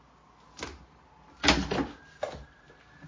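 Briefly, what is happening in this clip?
Plastic toilet seat lid banging down as a calico kitten climbing on it slips.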